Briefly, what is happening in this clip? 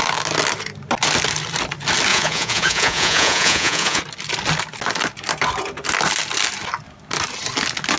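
Plastic packaging crinkling and tearing as a tablet stand is unwrapped from its inflatable air-column wrap and thin plastic bag.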